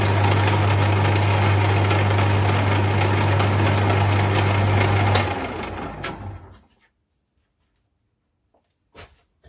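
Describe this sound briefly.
Metal lathe running steadily with a strong motor hum, its chuck spinning an aluminium collar.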